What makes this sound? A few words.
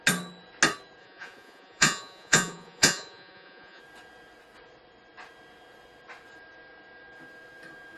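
welder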